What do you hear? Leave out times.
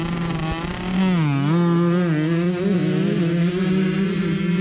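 A field of 125 cc two-stroke motocross bikes launching off the starting gate at full throttle.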